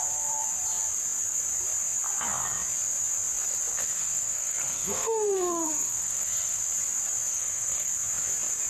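Forest insects droning steadily in a high-pitched chorus, with a short falling call about four and a half seconds in.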